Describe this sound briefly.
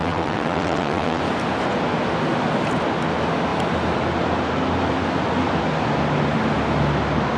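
Steady rushing noise of wind on the microphone.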